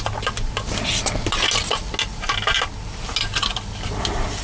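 Small hard-plastic clicks, taps and light scrapes, irregular, as an RC servo is handled and slid into place in the plastic chassis of a Tamiya MF-01X kit.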